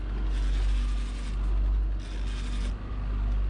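Boat's outboard motor running steadily under a constant low rumble, with two short bursts of hiss about a second and two seconds in.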